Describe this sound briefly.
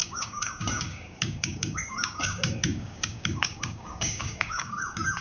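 Stone pestle pounding shallots in a stone mortar: irregular dull thuds with sharp knocks and crunches as the bulbs are crushed. Birds chirp in short repeated calls in the background.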